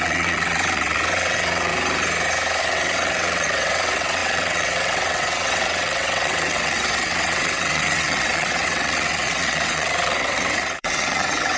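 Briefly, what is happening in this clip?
Truck-mounted borewell rig drilling with its compressed-air down-the-hole hammer: a steady, loud machine noise of hammering drill, compressor and engine, while water is blown up out of the bore.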